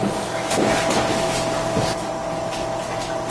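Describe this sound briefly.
A golden retriever rooting in a kitchen trash can: faint scattered rustles, scrapes and clicks of garbage being nosed about, over a steady hum.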